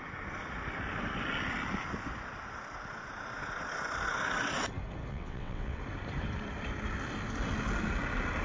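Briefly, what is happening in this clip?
1/10-scale RC crawler trucks driving off-road: their brushed 540 electric motors and geared drivetrains running under load, with tyre and ground noise. The sound changes abruptly several times, at cuts between clips.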